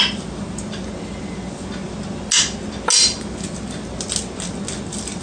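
Three sharp knocks of a kitchen knife on a wooden cutting board while small garlic cloves are cut and smashed, one soft knock early on and two louder ones close together past the middle.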